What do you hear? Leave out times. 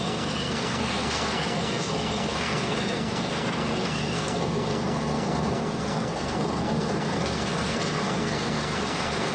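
Twin-shaft shredder running: its drive hums steadily while the hooked blades crunch and tear refrigerator scrap (foam insulation, sheet metal and wire).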